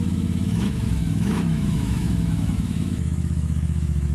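Moto Guzzi transverse V-twin engine running, blipped in quick revs that rise and fall about a second in. Near the end it runs at a steadier, lower idle.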